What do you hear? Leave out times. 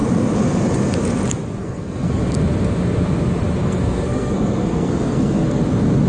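Car wash air dryers blowing on the car, heard from inside it.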